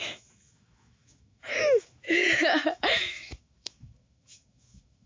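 A girl's wordless vocal sounds: a short breathy puff, then two loud outbursts with sliding pitch, followed by a single sharp click about three and a half seconds in.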